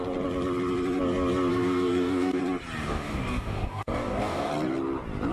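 Dirt bike engine revving hard and holding at high revs as the motocross bike accelerates. The revs drop a little past two and a half seconds in, a sharp click comes about four seconds in, and then it revs up again.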